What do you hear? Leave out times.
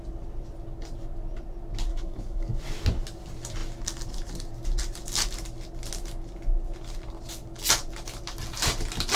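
Foil trading-card pack (2014 Topps Chrome baseball) crinkling and tearing as it is opened by hand, in short, irregular rustles.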